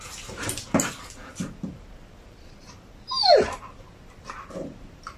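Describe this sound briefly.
Husky vocalizing in a string of short calls.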